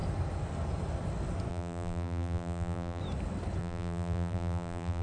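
Outdoor airfield ambience: a steady low rumble with gusty buffeting at the very bottom, and no distinct event standing out.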